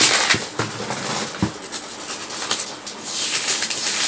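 Pages of a Bible being leafed through: soft rustling with a few sharper page flicks, the loudest just after the start and again near the end.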